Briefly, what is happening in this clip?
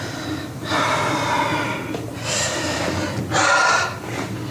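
A man gasping, grunting and breathing hard in a series of strained breaths.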